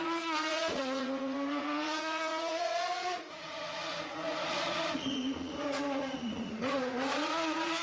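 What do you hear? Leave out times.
Hillclimb sports prototype race cars accelerating past one after another, each engine revving hard and climbing in pitch through the gears, dropping back briefly at each upshift. About four cars go by in turn.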